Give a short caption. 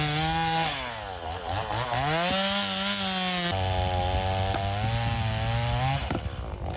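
Gas chainsaw engine running loud, its pitch repeatedly revving up and sagging as the saw goes in and out of a cut, with a few sharp knocks along the way.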